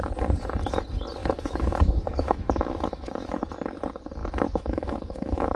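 Footsteps on a thin layer of snow as someone walks on steadily, over a low rumble.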